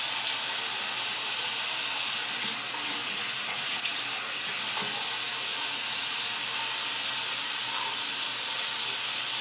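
Bathroom sink tap running steadily into the basin, an even rush of water with no break.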